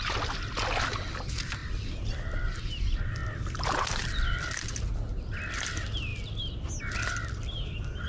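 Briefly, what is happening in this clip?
Birds chirping and calling over a steady low rumble of open-air ambience.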